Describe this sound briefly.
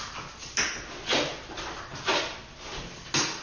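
Sheet-metal vanity-light mounting plate knocking and scraping against the wall as it is shifted into place over its toggle bolts.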